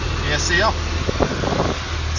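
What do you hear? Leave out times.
McLaren 720S twin-turbo V8 idling.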